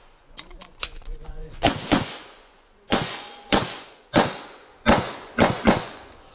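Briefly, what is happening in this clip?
Grand Power X-Caliber 9mm pistol fired in quick pairs of shots, pair after pair with short pauses between them, as the shooter moves through a stage.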